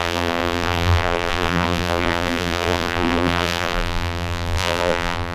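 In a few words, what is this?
river water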